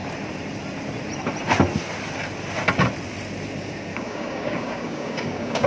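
JCB backhoe loader's diesel engine running steadily as the digging arm works, with sharp knocks and clunks from the bucket and arm in quick pairs about two and three seconds in and again near the end.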